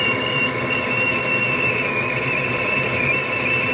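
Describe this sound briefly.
Drill press running with a steady motor hum as its bit cuts through a thick steel plate.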